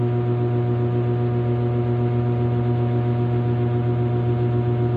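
Steady electrical hum with a stack of even overtones, unchanging throughout, typical of mains hum.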